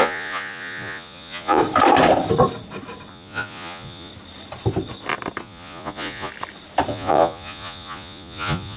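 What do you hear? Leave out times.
Tasmanian oak workpieces being handled on a workbench: scattered knocks and scrapes of wood on wood, with a few louder clattering bursts as pieces are picked up and set down.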